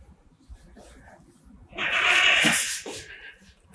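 Small motion-sensor trash can's motorised lid opening, a whir of about a second that starts about two seconds in.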